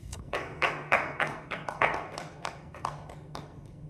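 Slow, sparse clapping by a single pair of hands, about three claps a second, growing weaker and petering out.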